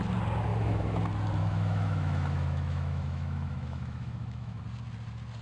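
A motor vehicle passes close by on a busy road: a low engine drone with tyre noise, loudest about one to two seconds in, dropping in pitch as it goes by and then slowly fading away.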